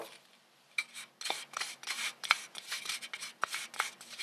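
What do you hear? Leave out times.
Dry ingredients with cocoa powder being sifted through a stainless steel mesh sieve into a glass bowl.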